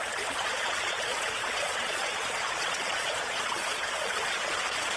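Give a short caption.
Steady rush of white-water rapids, the river running fast over boulders with no letup.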